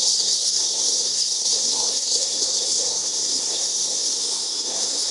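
A steady high hiss that does not change, with faint background voices underneath.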